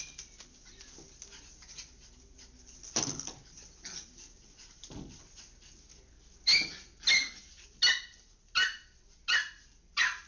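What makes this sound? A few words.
dog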